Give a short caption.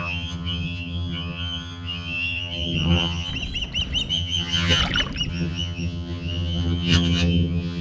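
Birds calling in a rapid, continuous series of short, high chattering notes.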